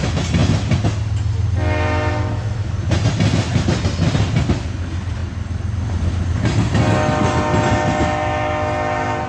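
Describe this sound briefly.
Freight train of covered hopper cars rolling past close by: a steady rumble.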